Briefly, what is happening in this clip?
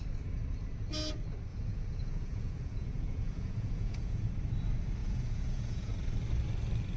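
Steady low rumble of road traffic heard from inside a moving vehicle, with two short vehicle horn toots.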